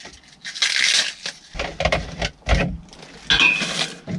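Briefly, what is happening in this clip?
Cabbage leaves torn by hand into a metal pot of rice: crisp ripping and crackling in irregular bursts.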